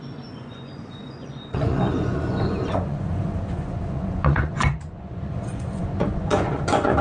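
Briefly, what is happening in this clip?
Chocolate sauce and a brownie sizzling on a very hot cast-iron sizzler plate.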